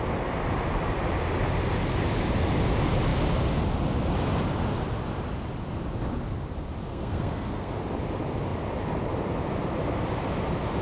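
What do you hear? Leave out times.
Heavy storm waves breaking against a pier and rushing up the shore: a continuous wash of surf.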